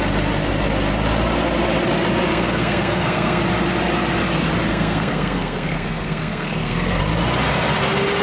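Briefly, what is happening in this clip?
A JCB backhoe loader's diesel engine runs throughout as the machine drives and works its front loader bucket. The revs rise and fall several times.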